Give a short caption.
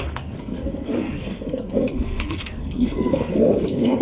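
Iranian domestic pigeons cooing.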